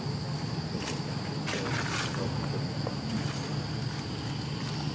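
Insects droning steadily in one high, unchanging tone, with a short burst of noise a little over a second in.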